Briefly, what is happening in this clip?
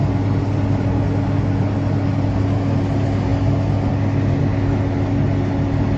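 Steady low mechanical hum over a constant hiss, unchanging throughout.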